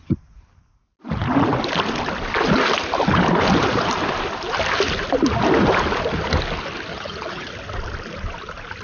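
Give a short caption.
Kayak paddle strokes: water swishing and splashing in repeated swells as the paddle dips and pulls.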